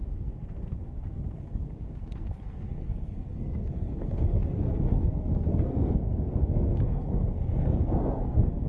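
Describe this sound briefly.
Wind rushing over a helmet camera's microphone while a mountain bike rides a rough gravel track, with tyre rumble and scattered clicks and rattles from stones and the bike.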